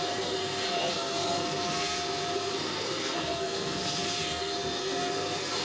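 Wet-extraction upholstery vacuum running with a steady whine as its nozzle is drawn along a fabric sofa cushion. Every second or two the suction hiss swells and the motor's pitch dips briefly as the nozzle strokes the fabric.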